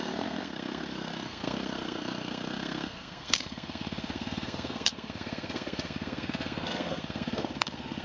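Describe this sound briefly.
Dirt bike engine running under load on a trail ride, the throttle repeatedly opening and closing so its pitch rises and falls, with a few sharp clicks and scrapes.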